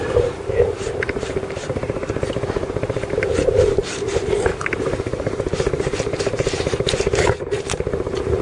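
Soft scrapes and light taps of a silicone pastry brush dabbing beaten egg around the pastry rim of a pie, over a faint steady hum. One sharp click near the end.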